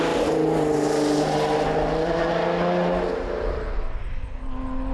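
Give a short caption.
Lotus Exige 410 Sport's supercharged 3.5-litre V6 driven hard, its note climbing under acceleration and dropping back several times with gear changes and lifts.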